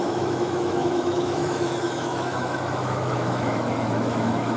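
Heavy fuel tanker truck's diesel engine running steadily at low speed as the truck takes a tight bend, over a steady hiss of tyres on a wet road.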